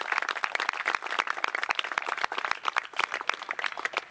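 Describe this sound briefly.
Small crowd of spectators clapping and applauding.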